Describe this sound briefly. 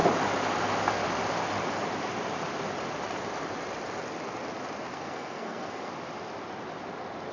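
Heavy-haul truck tractor units towing Shinkansen cars on multi-axle trailers pass slowly, engines and tyres running.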